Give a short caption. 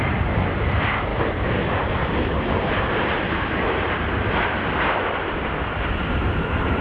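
Boeing 737-800's CFM56 turbofan engines as the airliner rolls along the runway: steady, loud jet-engine noise with a faint high whine running through it.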